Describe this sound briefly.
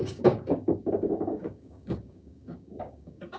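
Irregular light knocks, taps and rustles of small objects being handled.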